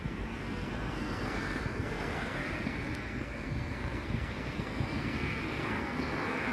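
Wind blowing across a handheld phone's microphone: a steady, deep rushing noise.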